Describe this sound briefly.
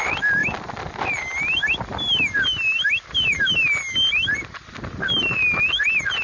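Waves breaking and washing over a rocky pebble shore, with wind on the microphone, rising and falling. Above it runs a busy, irregular stream of short, high, swooping chirps.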